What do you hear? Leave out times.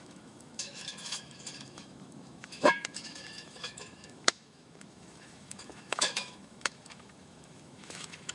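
Steel chain clinking and a cast iron Dutch oven's wire bail handle clanking as the pot is hooked onto a hanging chain over a campfire: a run of sharp metallic knocks and jangles.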